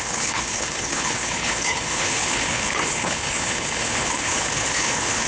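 Steak searing in hot beef tallow in a frying pan, a steady sizzle, with about five sharp clicks of metal tongs against the pan as the steak is turned to its second side.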